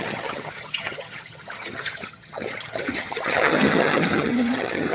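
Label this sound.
water splashing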